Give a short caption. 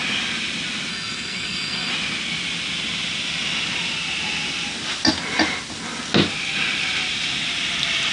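Hand oil pump and hose at work filling a gearbox with gear oil from beneath: scattered clicks and knocks of the pump and fittings.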